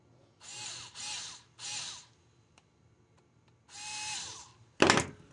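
A small power drill running in four short whirring bursts, each spinning up and down, as it backs out the screws on an angle grinder's wire terminals. A sharp clack comes about four and a half seconds in.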